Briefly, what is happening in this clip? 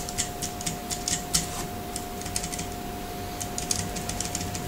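Scissor-switch keys of a Perixx Peripad-202 numeric keypad tapped in quick runs of soft clicks.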